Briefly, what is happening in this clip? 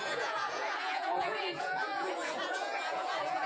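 Several people chattering at once.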